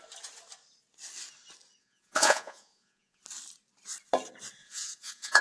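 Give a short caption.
Chicken feed and water dishes being handled, clattering and clinking in several short bursts.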